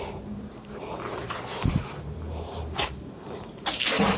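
Handling noise from a magnet-fishing magnet being cleared by gloved hands: small bits of scrap metal are pulled off it and dropped into a plastic bucket, with scattered clicks and rustles and a sharp knock about one and a half seconds in. A louder, noisier rustle comes near the end.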